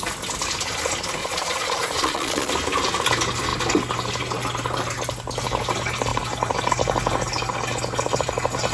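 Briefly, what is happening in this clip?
Water running and pouring into a stock pot of beef broth, a steady splashing stream.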